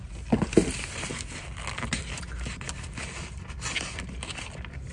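Crinkling and handling of a cardboard burger box and its paper wrapping, with a couple of louder knocks about half a second in and another short knock near the end, over a steady low hum.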